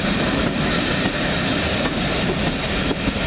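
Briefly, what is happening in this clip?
Train of passenger coaches rolling past close by: a steady rumble of wheels on rails with clatter over the rail joints.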